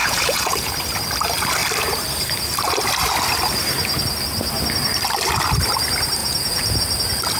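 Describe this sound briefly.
Water sloshing and splashing as a person wades through a shallow muddy lagoon and sweeps a wooden-framed fishing sieve through the water.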